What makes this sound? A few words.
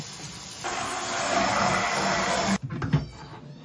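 running water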